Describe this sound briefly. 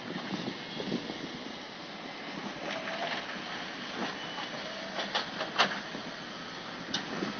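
Hydraulic excavators working on a demolition site.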